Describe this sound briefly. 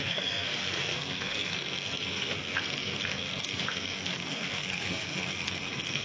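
Wood lathe running while a hand-held turning tool cuts a spinning wooden stool leg: a steady hiss and scrape of the cut with the lathe's low hum underneath.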